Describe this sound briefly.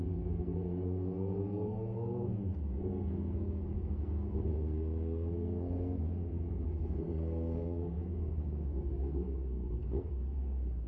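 Motorcycle engine running loud at low road speed. Its pitch rises and falls several times as the throttle is opened and closed.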